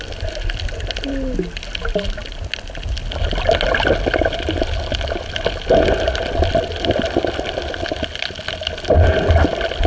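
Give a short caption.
Water sloshing and rushing around a submerged camera, muffled as heard underwater.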